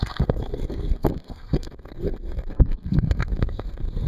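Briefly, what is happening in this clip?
Rumbling wind buffeting and handling noise on the camera's microphone, with many irregular knocks and rubs as the camera is moved about at close range.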